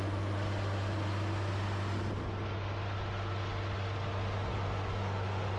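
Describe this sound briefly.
TYM 474 tractor's diesel engine running steadily under load as the front loader bucket pushes into a frozen mound of earth and ice.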